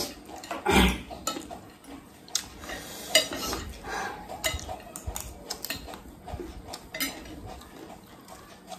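Metal spoons clinking and scraping against glass plates as chatpat is scooped up and eaten, in irregular clicks with a louder clatter about half a second in.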